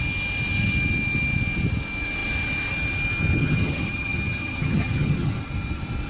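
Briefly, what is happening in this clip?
JCZK 300C radio-controlled helicopter's motors and rotors whining steadily in a high pitch as it lifts off and flies.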